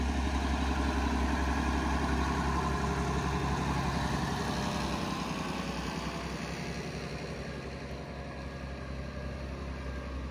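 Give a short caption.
Diesel tractor engine running steadily under load while pulling a reversible mouldboard plough through soil.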